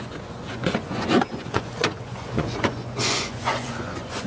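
Plastic RV fender skirt being pushed and shifted into place against the camper's aluminium siding: a string of short knocks and taps with rubbing scrapes, including a longer hissing scrape a little under three and a half seconds in. A low steady hum runs underneath.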